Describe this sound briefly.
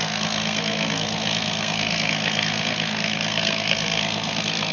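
The Allison V-1710 V12 engine of a restored Ilyushin IL-2 Sturmovik idling steadily on the ground during an engine run.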